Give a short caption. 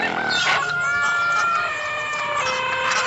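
A rooster crowing.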